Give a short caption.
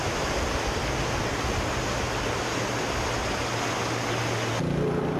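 Fast-flowing floodwater rushing in a swollen river, a steady noisy wash.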